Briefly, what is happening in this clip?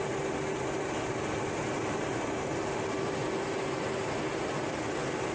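Steady cockpit noise of a twin-engine F/A-18 Hornet jet in flight: a constant rush of engine and air noise with a steady hum underneath, unchanging throughout.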